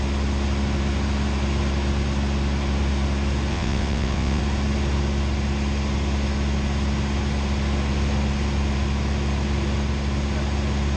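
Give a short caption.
Cessna 172R's four-cylinder Lycoming piston engine and propeller droning steadily in flight, heard inside the cockpit.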